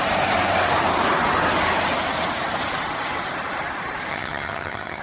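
Motor vehicle driving past on a motorway: tyre and engine noise, loudest about a second in and then slowly fading.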